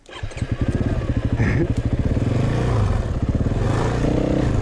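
Husqvarna 501's single-cylinder four-stroke engine catching just after the start and running, its rapid firing pulses growing louder over the first second and then holding steady.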